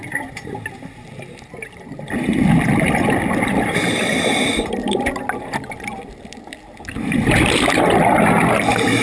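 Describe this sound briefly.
Scuba diver breathing through a regulator underwater.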